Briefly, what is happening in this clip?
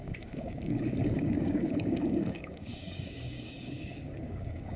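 Scuba diver breathing through a regulator, heard through a camera's underwater housing.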